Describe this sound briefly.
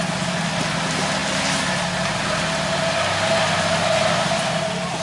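Lifted Toyota pickup's engine running steadily at low revs, its pitch shifting a little as the truck crawls over rocks, with a few faint knocks.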